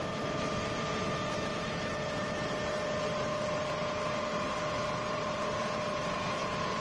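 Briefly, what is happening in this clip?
CNC wood-turning lathe running and cutting a spinning wooden blank: steady loud machine noise with held tones that shift in pitch now and then.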